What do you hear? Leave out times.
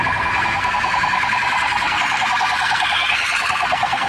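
Emergency vehicle siren on a fast yelp.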